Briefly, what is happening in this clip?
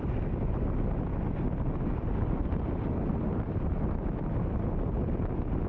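Wind buffeting an action camera's microphone as an electric scooter is ridden at speed, a steady low rush.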